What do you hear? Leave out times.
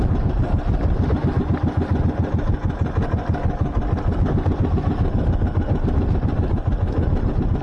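Small outrigger boat's engine running steadily and loudly close by, with water splashing along the hull.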